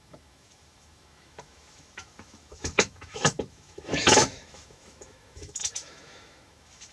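Metal hand tools clicking and clattering as they are handled and set down: scattered sharp clicks from about two seconds in, the loudest clatter a little past four seconds, and a few more near six seconds.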